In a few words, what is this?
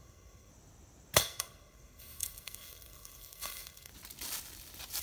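dart gun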